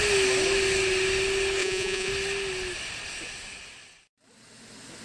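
Steam hissing steadily from a narrow-gauge steam locomotive's cylinder, with a single held tone for a couple of seconds near the start. The hiss fades out about three and a half seconds in, and a softer hiss follows.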